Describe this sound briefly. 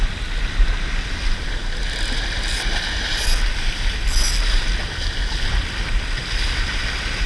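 Water rushing and splashing along the hull of a Laser dinghy sailing fast in strong wind, with a steady low rumble of wind on the microphone.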